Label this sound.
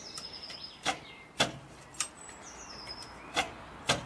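knocks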